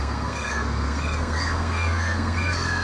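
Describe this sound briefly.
Irish Rail 29000 class diesel multiple unit pulling away from a station, its engines giving a steady low drone.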